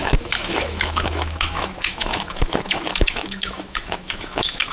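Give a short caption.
People biting and chewing raw lemon slices close to the microphone: wet mouth sounds with crunches and sharp smacks scattered throughout.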